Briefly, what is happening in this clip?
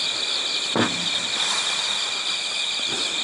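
Steady, high-pitched night chorus of crickets and other insects.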